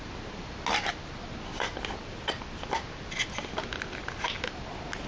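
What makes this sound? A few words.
plastic toy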